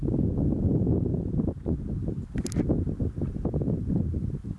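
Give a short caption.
Wind buffeting the camera's microphone: a gusty low rumble that keeps rising and falling.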